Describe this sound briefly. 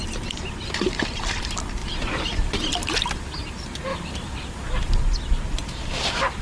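Scattered light clicks and knocks from fishing tackle and bait boxes being handled, with a duck calling on the water.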